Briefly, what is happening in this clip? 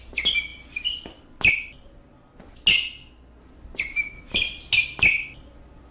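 Sneakers stamping and squeaking on a stage floor as several dancers run through a routine: about twenty sharp footfalls in uneven clusters, each with a short high squeak.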